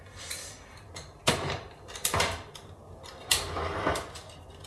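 Plastic knocks and scraping as a filament spool is handled and set into the open bay of a Bambu Lab AMS filament unit: a sharp knock about one and a half seconds in, another a second later, and a longer rough scrape around three and a half seconds.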